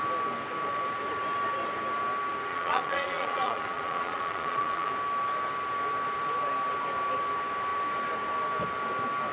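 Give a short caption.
Steady hum of the air-supported sports dome's blower machinery, with a constant whine, under intermittent shouts and calls from players on the pitch.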